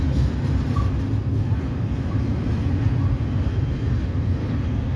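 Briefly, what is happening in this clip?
Double-stack intermodal container train passing: the steady low rumble of well cars rolling along the rails.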